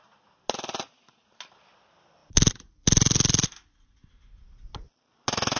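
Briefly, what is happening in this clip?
Suppressed VZ61 Scorpion machine pistol in .32 ACP firing full-auto, about six short bursts of very rapid shots with pauses between them.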